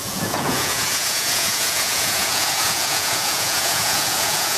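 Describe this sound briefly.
ČSD class 498.1 "Albatros" steam locomotive 498.104 blowing steam out of its open cylinder drain cocks with a loud steady hiss as it starts the train.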